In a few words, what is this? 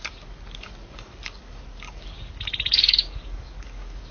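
bird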